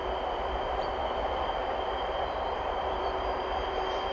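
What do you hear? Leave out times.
2TE116 twin-unit diesel locomotive, with its two 16-cylinder V diesel engines, running steadily as it hauls a freight train of tank cars towards the listener, with a steady high whine over the engine noise.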